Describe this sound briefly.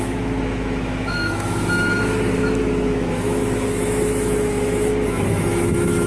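John Deere mini excavator's diesel engine running steadily under load while its hydraulics work the bucket, pulling soil back into the trench.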